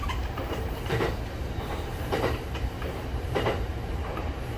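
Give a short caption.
Shinano Railway local electric train running along the Kita-Shinano Line, heard from inside the front of the train: a steady low rumble with frequent clicks, often in pairs, as the wheels pass over rail joints.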